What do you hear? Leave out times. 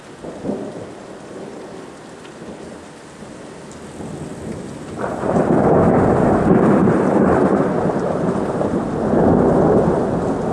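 Thunder over rain.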